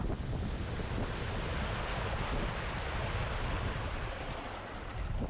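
Wind buffeting the microphone on a moving boat, with a steady rush of water. A broad hiss swells through the middle.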